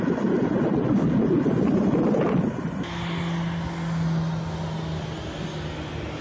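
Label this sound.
jet aircraft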